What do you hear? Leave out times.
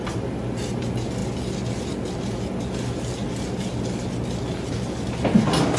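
A utensil stirring and scraping through thick cheese sauce in a stainless steel pot.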